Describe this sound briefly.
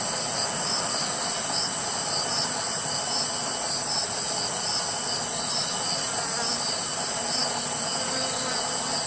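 Insects singing: a loud, high-pitched, rapidly pulsing trill.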